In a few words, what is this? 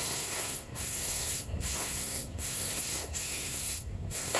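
spray can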